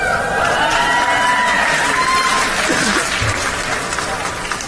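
Audience applauding with a few whoops, the clapping swelling briefly about half a second in and then dying away.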